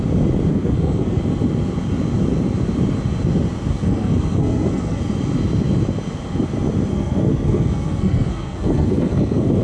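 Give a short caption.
Aircraft turbine engines running on the flight line: a steady high whine over a low, uneven rumble.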